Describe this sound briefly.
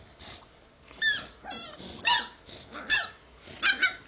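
A bulldog and a small dog playing tug-of-war over a cloth toy: growling.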